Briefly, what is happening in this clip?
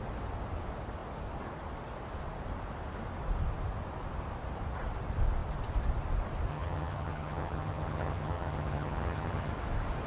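A steady, high-pitched chorus of insects chirring without a break.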